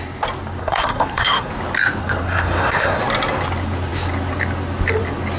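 Plastic toy backhoe being worked by hand: its arm and bucket clicking and knocking as they are moved. There are a handful of light clicks in the first three seconds, then quieter handling.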